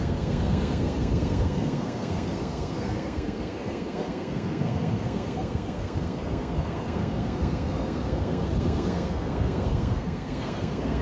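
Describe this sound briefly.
Rough sea waves breaking and washing against rocks along the shore: a continuous rushing surf, steady in loudness.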